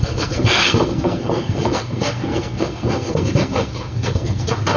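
Paintbrush stroking over a canvas: faint, repeated scratchy brushing, with one louder stroke about a second in.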